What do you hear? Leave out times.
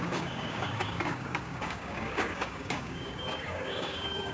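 Roadside street-stall ambience.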